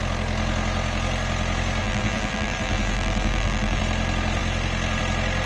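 Mahindra Arjun Novo 655 tractor's diesel engine running steadily under load while pulling a mouldboard plough through the soil.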